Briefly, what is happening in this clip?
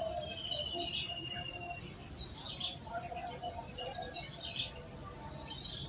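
Steady high-pitched drone of an insect chorus, with birds chirping over it.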